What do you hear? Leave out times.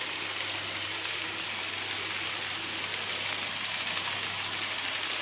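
Model electric trains running on the track.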